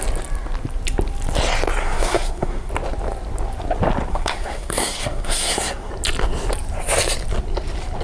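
Close-miked eating of snail curry with rice and salad: chewing and mouth noises with irregular sharp clicks and crunches, the loudest about six seconds in.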